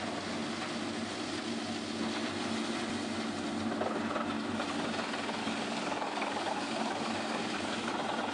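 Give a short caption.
Pezzolato PTH 1000/1000 truck-mounted drum wood chipper running steadily while chipping scrap timber: a loud, constant mechanical din with a steady hum beneath it.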